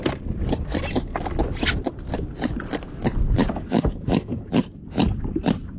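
A freshly landed jack flopping on the plastic deck of a personal watercraft: a run of irregular knocks and slaps against the hull.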